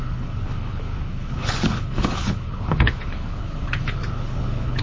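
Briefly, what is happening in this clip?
Vehicle engine running with a steady low hum while driving.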